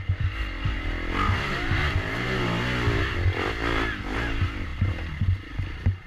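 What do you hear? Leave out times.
Dirt bike engine revving up and down over and over as it is ridden hard over rough ground, with frequent sharp knocks and clatter from the bike jolting over rocks and roots. There is a heavy low rumble of buffeting on the onboard camera's microphone.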